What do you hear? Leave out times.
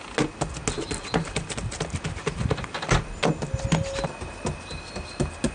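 Flatbread dough being handled on a cloth-covered table: faint soft pats and taps.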